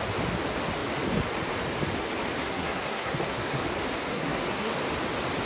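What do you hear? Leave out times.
Whitewater rapids of a fast mountain stream rushing steadily over boulders, with gusts of wind buffeting the microphone now and then.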